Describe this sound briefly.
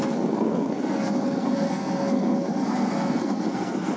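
XCMG XE140 crawler excavator's diesel engine running steadily under load while it digs and loads dirt, with a thin whine that comes and goes.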